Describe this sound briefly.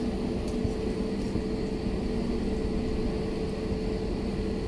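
Airbus A320neo taxiing, heard inside the passenger cabin: a steady hum of the jet engines at low taxi power with a few steady tones, and an occasional faint tick.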